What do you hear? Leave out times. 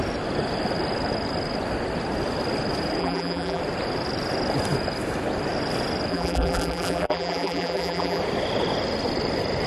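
Steady rush of flowing river water.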